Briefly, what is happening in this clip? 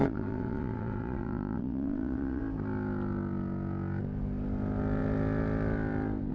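KTM 1290 Super Duke R's V-twin engine running under way.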